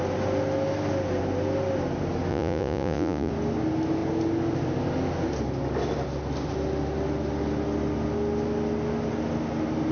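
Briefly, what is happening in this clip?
Volvo Super Olympian (B10TL) double-decker bus under way, heard from the upper deck: diesel engine and ZF automatic gearbox running with a rumble and a whine.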